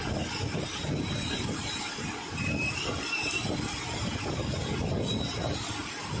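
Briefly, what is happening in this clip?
Self-loading concrete mixer truck running with its drum turning, as sand and gravel pour out of the drum down the chute in a steady noisy rush.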